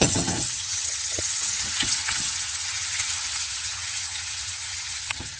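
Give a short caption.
Diced pancetta frying in a pan sizzles loudly as broccoli pieces are tipped in.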